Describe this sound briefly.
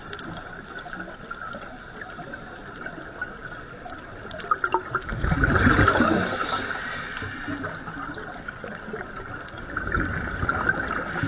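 Scuba diver breathing through a regulator underwater: a high hiss on each inhale.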